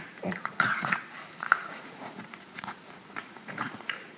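A pug chewing and gnawing a plush Cookie Monster toy: irregular soft bites, smacks and clicks, the loudest about one to two seconds in.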